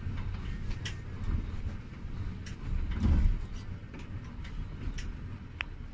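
Low rumble of an intercity coach heard from inside the cab as it moves slowly, with scattered irregular ticks and clicks and a heavier low thump about three seconds in.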